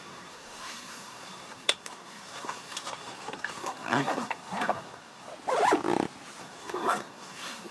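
Zipper on a padded carry bag worked in several quick rasping strokes, with fabric rustling and a sharp click a little over one and a half seconds in.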